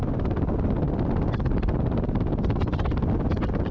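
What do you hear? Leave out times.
Beechcraft Bonanza B35's six-cylinder horizontally opposed piston engine and propeller running steadily as the plane taxis, heard close up from the cowling with wind on the microphone.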